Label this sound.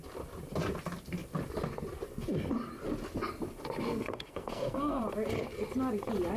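voices and footsteps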